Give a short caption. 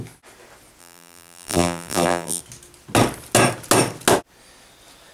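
Mallet blows driving a chisel into a wooden mortise to chop out the waste between drilled holes.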